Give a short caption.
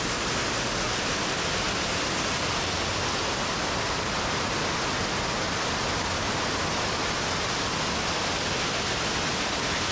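Buttermilk Falls' water rushing in a steady, loud, unbroken roar.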